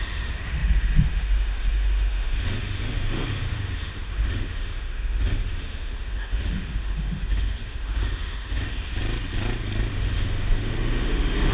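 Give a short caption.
Motorcycle engine heard from an onboard camera while riding slowly through town.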